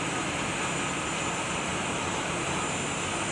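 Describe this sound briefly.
Aircraft turbine engine running steadily: a dense, loud rush with a thin high whine on top.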